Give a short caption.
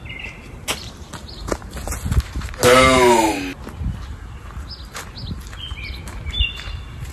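Outdoor yard ambience: wind rumbling on the microphone, birds chirping and footsteps on grass and dirt.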